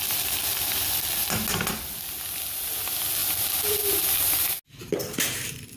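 Fish poriyal, a boneless fish and onion fry, sizzling steadily in a frying pan, with a few spatula clicks about a second in. After an abrupt cut there are two knocks and a faint rustle as a hand scoops quinoa grains in a glass jar.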